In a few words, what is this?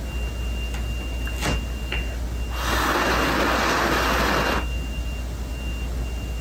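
blowing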